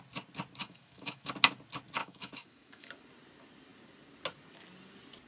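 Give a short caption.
Kitchen knife slicing green chili peppers on a wooden cutting board.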